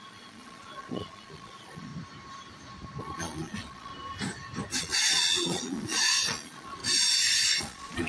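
A MEMU electric train running on the track, with scattered knocks from the wheels and a steady high tone. About four and a half seconds in come three loud, hissing screeches from the wheels, each under a second long.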